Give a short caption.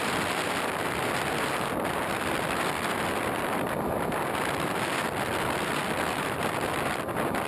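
Steady, loud rush of wind noise picked up by a GoPro riding on an X8 FPV flying wing in flight.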